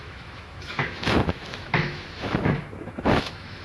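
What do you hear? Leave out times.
Household objects being knocked and moved about, a cupboard or door among them.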